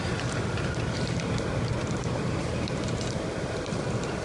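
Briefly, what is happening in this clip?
A roofing torch burning with a steady rushing noise and a low hum as it heats a rubber roofing membrane on a chimney crown.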